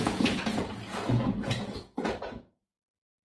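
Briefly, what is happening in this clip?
Packaging and a shopping bag rustling, with irregular crackles, as items are packed into the bag.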